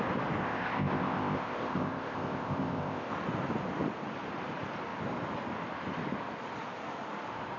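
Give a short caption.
Steady city street traffic: passing cars and other vehicles making a continuous rush of road noise.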